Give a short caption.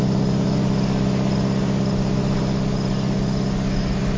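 Steady low engine drone of a slow-moving diesel locomotive, holding one pitch. Crickets chirp faintly and continuously above it.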